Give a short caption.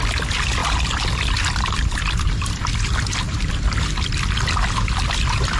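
Muddy water splashing, trickling and pouring, with many small sharp splashes, as fish are scooped by hand from a shallow drying field pool.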